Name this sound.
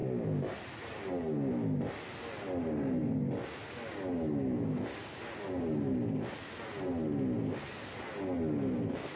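motorcycle engine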